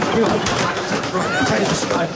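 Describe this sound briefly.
Studio audience laughing over a commotion, with cardboard shoe boxes knocking and clattering as they are pulled off shelves.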